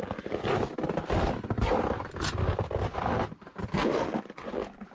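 Footsteps crunching on packed snow, with irregular crackles and knocks as someone walks through a wooden doorway carrying a pan.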